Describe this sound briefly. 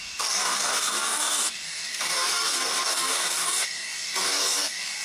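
Pedal-controlled rotary carving tool with a burr grinding wood, run in about five short bursts, its whine wavering in pitch as the burr bites.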